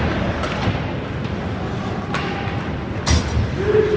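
Ice hockey play: sharp knocks of the puck against sticks and boards, a few spaced apart, the loudest a little over three seconds in, over the open hum of an arena.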